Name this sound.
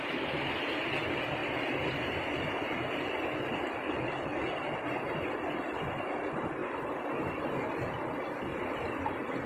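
river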